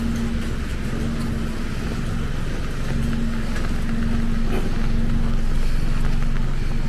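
A motor vehicle's engine running steadily at one low, unchanging pitch over a deep rumble, growing louder about halfway through and easing off near the end.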